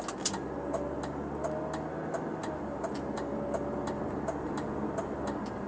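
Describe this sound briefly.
Inside the cabin of a 2005 Audi A4 on the move.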